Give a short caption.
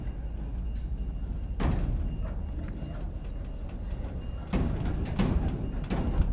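Heavy diesel truck engine running with a steady low rumble as the truck moves slowly.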